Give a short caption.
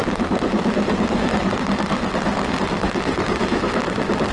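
Steam train running past and fading away in heavy rain, the rain crackling on the microphone throughout.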